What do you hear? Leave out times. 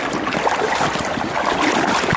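Shallow river water lapping and splashing around a hooked salmon being brought in at the bank.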